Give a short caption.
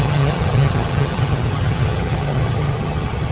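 Wind buffeting the microphone in uneven gusts over the steady wash of sea surf.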